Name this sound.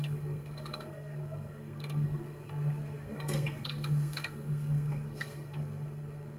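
computer clicks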